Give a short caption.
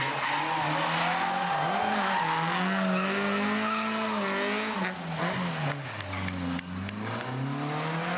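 Rally car engines revving hard through several passes, the pitch climbing through the gears and dropping sharply on lifts and downshifts, with tyres squealing through corners.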